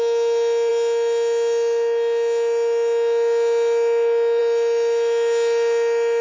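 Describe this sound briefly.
ACA Banshee 115 electromechanical siren sounding one steady tone with overtones, holding the same pitch and loudness with no rise or fall.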